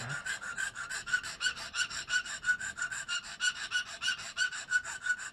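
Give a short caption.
Rat-tail file rasping back and forth in a hole in a bakelite pinball flipper part held in a vise, in rapid, even strokes with a slight ringing tone; the filing widens the worn oval hole so a bushing fits.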